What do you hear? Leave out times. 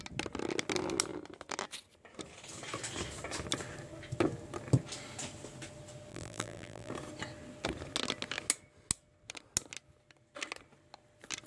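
Handling noise from a smartphone being lifted off a heated screen separator and set on a rubber work mat: irregular scrapes, clicks and taps, over a faint steady hum.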